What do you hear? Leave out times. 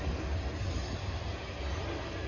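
Freight cars of a long manifest freight train rolling past.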